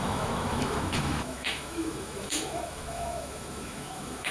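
Four short, sharp clicks at uneven intervals from a handheld LED torch being handled and twisted in the hands.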